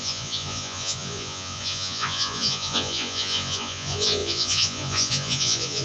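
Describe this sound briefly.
Potato-and-bread kababs frying in hot oil in a pan: a steady sizzle thick with small crackling pops.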